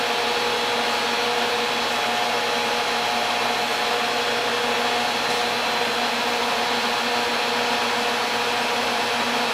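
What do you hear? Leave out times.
A 10 kW resonant-lock induction heater running under load while heating a steel billet in its water-cooled coil: a steady hiss with several constant hum tones.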